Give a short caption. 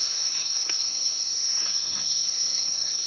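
Steady high-pitched drone of an insect chorus in dense bamboo forest.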